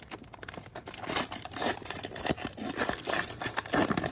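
A trading card pack's wrapper being torn open and crinkled as it is peeled off the stack of cards: a run of irregular crackles, the loudest about four seconds in.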